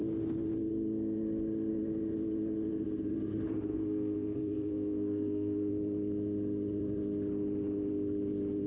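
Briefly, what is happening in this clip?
Sport motorcycle engine running at steady cruising revs while being ridden, heard from onboard with wind rush.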